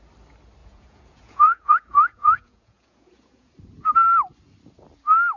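A person whistling to call a racing pigeon down from the roof to land: four quick rising whistles, then two longer whistles that hold their pitch and drop at the end.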